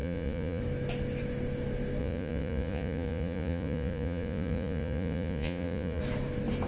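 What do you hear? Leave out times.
Steady electrical hum, with a few faint sharp taps and one short scrape of a knife cutting rolled dough on a granite counter.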